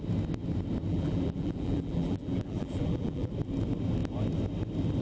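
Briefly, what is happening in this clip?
Steady loud drone of an airliner's engines and airflow heard inside the passenger cabin on descent, deep and even, with a faint steady high tone above it.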